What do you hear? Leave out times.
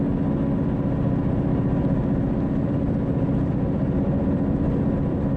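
Mercedes-Benz O530 Citaro bus's Daimler OM906hLA six-cylinder diesel engine running at a steady, unchanging speed, heard from inside the passenger saloon. It is a constant drone with a few steady whining tones over it.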